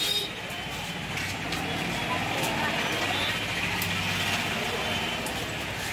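Busy outdoor market ambience: indistinct background voices over the steady low hum of vehicle engines and traffic.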